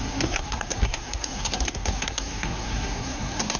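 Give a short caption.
Rapid, irregular clicking of computer keyboard keys being typed, over a low steady hum.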